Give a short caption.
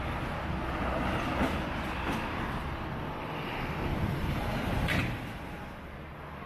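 Vehicles passing on a city street: a steady low rumble that swells and falls, with a couple of short sharp sounds.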